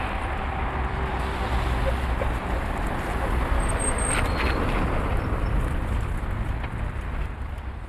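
Steady wind rushing over the microphone together with road and traffic noise while moving along a street. It carries on unbroken throughout, strongest in the low rumble.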